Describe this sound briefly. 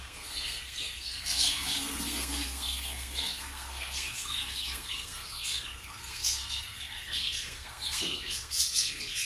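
Small birds chirping and twittering without a break, with a few sharp snaps as wet clothes are shaken out and hung on a line.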